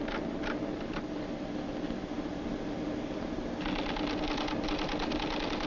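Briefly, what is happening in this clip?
An IBM 1440 console typewriter.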